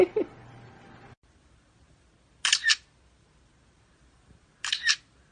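A short burst of voice-like calls at the very start, then two short, sharp double clicks like a camera shutter, about two seconds apart.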